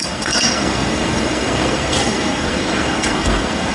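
Steel C-channel and a trailer coupler clinking against each other as they are set together on a platform scale: a few quick clinks, then a short metallic ring about two seconds in.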